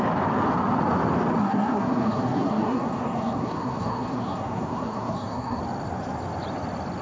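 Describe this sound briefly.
Steady outdoor engine and traffic noise, with a vehicle passing near the microphone.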